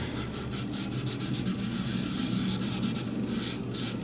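Small cloth rubbing on the chalk-painted surface of a watering can in faint, quick, repeated strokes, wiping away ink from an inkjet-printed image transfer.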